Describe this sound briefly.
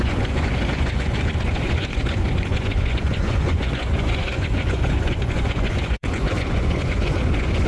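Steady, loud rumble of road traffic and vehicle engines, heaviest in the low end, with no let-up.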